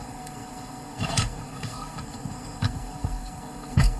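A few light clicks and taps of metal on metal as machined stainless steel alignment pins and a cast-iron vacuum pump plate are handled and knock together: one about one and a half seconds in and a sharper one near the end.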